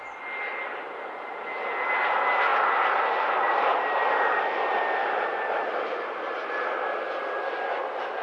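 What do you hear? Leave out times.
Airbus A320 jet airliner on landing approach flying over, with a steady jet roar and a thin engine whine falling slowly in pitch.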